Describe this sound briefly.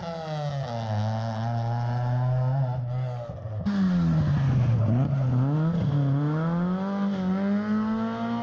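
Rally car engines revving hard as several cars in succession slide sideways through a corner. The pitch climbs and drops again and again as the drivers change gear and lift off.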